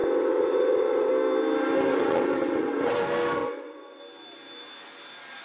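Steam locomotive whistle of SNCF 141 R 568 blowing one long, loud blast of several tones together, with a rush of steam hiss in its last second or so. The whistle cuts off abruptly near three and a half seconds in, leaving a soft steady steam hiss.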